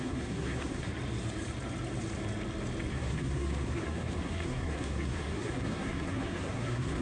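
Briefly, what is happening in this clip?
Burners of a bottled-gas (LPG) oven running, a steady rushing noise with a low hum underneath.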